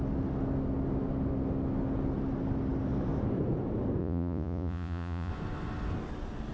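Bajaj Pulsar 125cc single-cylinder motorcycle engine running steadily at high cruising speed, about 100 km/h, under heavy wind rush from the ride. The engine note holds one steady pitch, and the sound of the wind shifts about halfway through.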